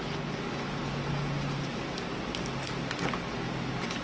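A plastic-covered diamond painting canvas being handled by hand, giving a few faint crinkles and ticks in the second half, over a steady low background hum.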